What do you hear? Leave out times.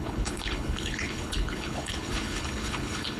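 A person chewing a mouthful of cooked vegetables, with soft wet mouth clicks scattered throughout.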